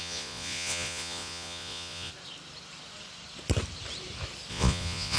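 A football kicked with a sharp thud about three and a half seconds in, a second smaller knock about a second later, then a loud rattling crash that fades within a second.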